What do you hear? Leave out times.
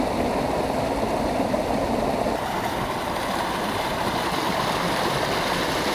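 Mountain creek flowing over rocks, a steady rush of water.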